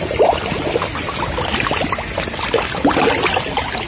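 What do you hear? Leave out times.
A crowded mass of hybrid magur catfish thrashing at the pond surface while feeding, a busy, irregular patter of many small splashes.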